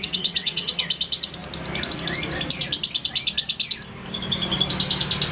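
Fischer's lovebird chattering in fast runs of evenly repeated high chirps, about ten a second, broken by short pauses about one and a half and three and a half seconds in.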